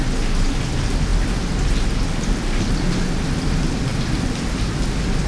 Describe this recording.
gardens sonority, kyoto rains, old wood, honey spirits, feet already cold, ears longing for rain curtains